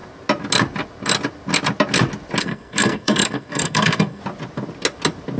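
Hand ratchet wrench clicking in short, irregular runs as a bolt is tightened to fasten a metal mounting bracket.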